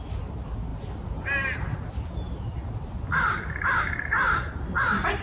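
A crow cawing: one call about a second in, then a run of four caws about half a second apart later on.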